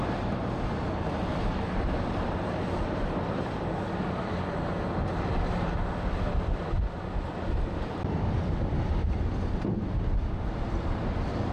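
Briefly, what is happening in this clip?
Diesel engines of a dump truck and a crawler bulldozer running steadily as the truck's raised bed tips out a load of dirt and rock. The steady rumble carries scattered knocks and clatter.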